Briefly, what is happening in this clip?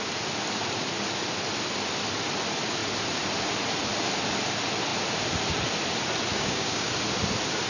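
Heavy rain together with brown floodwater rushing over and through a concrete culvert: a steady, unbroken hiss of falling and running water.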